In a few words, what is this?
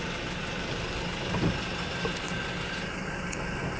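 windshield wiper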